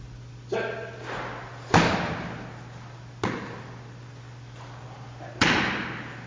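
A football being handled in a long-snapping drill: four sharp thuds and slams over about five seconds, the second and last the loudest, each echoing around a large hall. The first carries a brief rattling ring.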